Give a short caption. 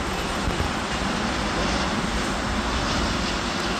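Four-engine Airbus A340 airliner on final approach: a steady jet rumble and rush that swells slightly as it passes closest.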